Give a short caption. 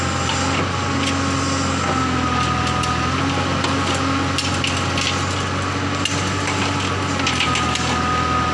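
JCB backhoe loader's diesel engine running steadily.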